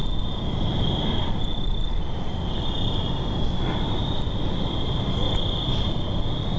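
Crickets chirping in a steady high-pitched chorus, over a low rumbling noise that swells and fades.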